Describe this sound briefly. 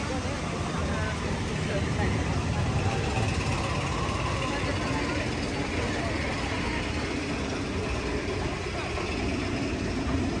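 Outdoor walking ambience: indistinct voices of people passing by over a steady low rumble, with footsteps on pavement.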